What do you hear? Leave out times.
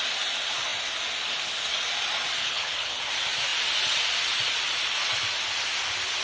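Märklin HO-scale model train, an NS Class 1700 electric locomotive hauling a long rake of passenger cars, running along the layout track.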